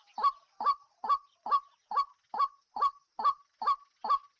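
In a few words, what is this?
bird call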